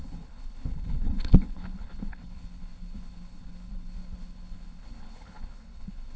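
Muffled water rumbling and sloshing around a camera held underwater beside a kayak, with a loud splash-like knock about one and a half seconds in as it breaks the surface. After that come softer water sounds from paddling the kayak, with a faint low steady hum for a few seconds.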